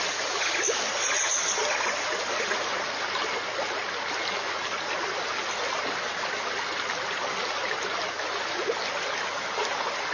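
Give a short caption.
Steady trickle and splash of water from an aquarium filter's return flow, over a faint low hum.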